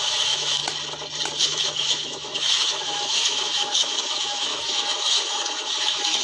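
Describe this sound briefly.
Steady hiss of wind and sea on the microphone aboard a small outrigger boat on open water, with faint voices in the background.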